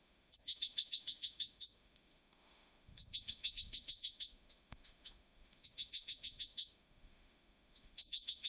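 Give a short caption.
Fledgling European goldfinch giving begging calls while being hand-fed.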